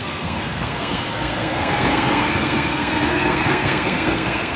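Jubilee line tube train pulling out of the platform and running past: a steady rumble of wheels on the rails, with a faint motor whine that rises slightly in pitch as it picks up speed.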